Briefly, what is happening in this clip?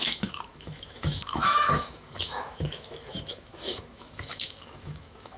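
Two people eating rice and curry with their hands from steel plates: chewing with irregular short clicks and scrapes of fingers mixing rice on the metal.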